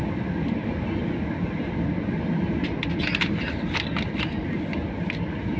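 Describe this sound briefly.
Steady low rumble of a jet airliner rolling on the ground, heard from inside the passenger cabin.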